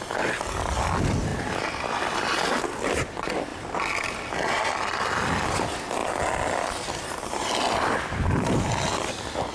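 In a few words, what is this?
ice skates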